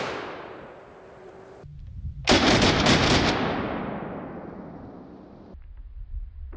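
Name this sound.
rifle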